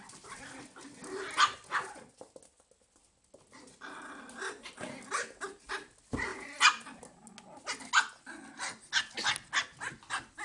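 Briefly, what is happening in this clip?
Pinscher puppies barking and yipping in rapid bouts, with a few short pauses between them.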